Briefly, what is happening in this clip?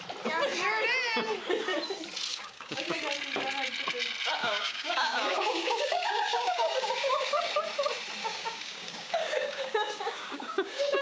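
Indistinct voices talking excitedly over a steady watery hiss and splashing: carbon dioxide from a foaming reaction flask bubbling through a hose into a bin of water.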